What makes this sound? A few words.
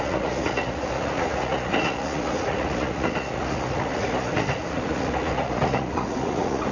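electric train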